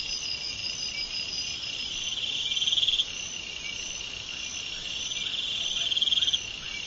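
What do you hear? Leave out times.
Night insect chorus of crickets trilling steadily, high-pitched and in repeating pulsing stretches.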